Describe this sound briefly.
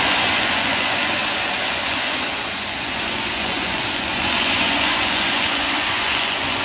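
Peppercorn A1 steam locomotive 60163 Tornado hissing steam loudly from its open cylinder drain cocks as it moves off slowly.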